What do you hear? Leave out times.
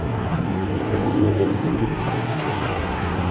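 City street traffic noise: a steady low rumble of passing vehicles.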